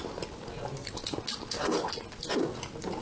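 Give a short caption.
Chopsticks clicking and scraping against a dish while picking at braised fish, mixed with chewing and mouth sounds of eating, as irregular clicks and smacks.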